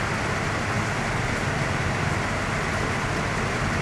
Luang Prabag, Sisavong Road, rain
Rain at the Ancient Hotel.